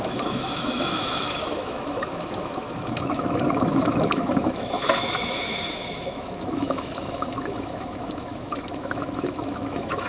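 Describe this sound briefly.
Scuba diver breathing through a regulator underwater.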